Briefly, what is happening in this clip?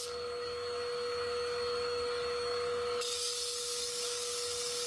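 Small handling knocks.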